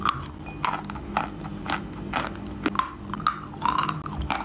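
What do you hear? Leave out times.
Close-up crunching as a person bites into and chews dry pressed chalk coated in brown clay paste.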